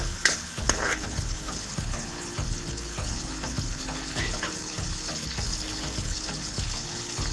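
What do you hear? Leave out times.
Freshly added sliced onions sizzling in hot oil in a pan, with a metal ladle scraping and clicking against the pan as they are stirred.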